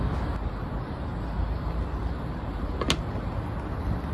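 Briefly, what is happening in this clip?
Steady low outdoor rumble of road traffic.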